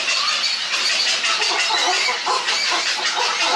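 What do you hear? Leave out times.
Cattle egret colony: a fast, continuous ticking chatter of begging nestlings.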